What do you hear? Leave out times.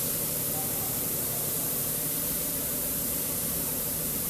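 Compressed-air paint spray gun hissing steadily as paint is sprayed onto a car body, over a steady low machine hum.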